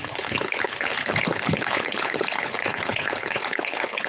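Audience applauding: many hands clapping at once, starting right away and going on steadily, with some single claps standing out louder.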